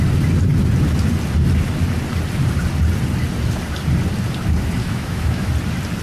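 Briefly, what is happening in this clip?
Steady rain with rolling thunder.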